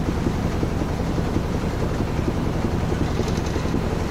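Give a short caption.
Small boat's outboard motor running steadily close by, with a fast, even beat.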